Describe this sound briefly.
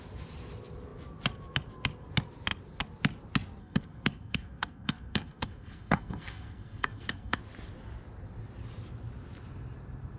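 Hammer blows on a hard encrusted lump resting on a wooden stump, struck to crack it open.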